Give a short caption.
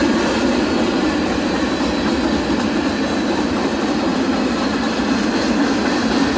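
Loaded freight cars of a CSX train rolling past at speed.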